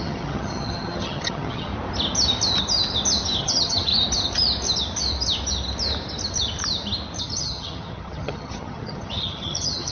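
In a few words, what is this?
bird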